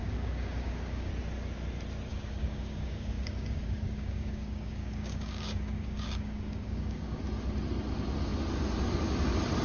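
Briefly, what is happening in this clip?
Scania R450 truck's 13-litre straight-six diesel idling as a steady low rumble in the cab.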